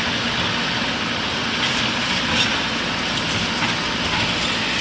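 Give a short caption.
JCB 3DX backhoe loader's diesel engine running steadily under load as its backhoe arm works demolition rubble, with occasional knocks from broken concrete and brick.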